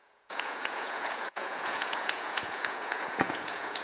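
Audience applauding, a dense patter of many hands clapping. The sound cuts out for about half a second at the start and again for an instant about one and a half seconds in.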